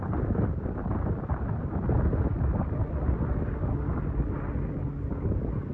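Strong wind buffeting the microphone in a loud, rough rumble, with the engine of a low-flying single-engine floatplane water bomber droning underneath, its steady pitch coming through from about halfway.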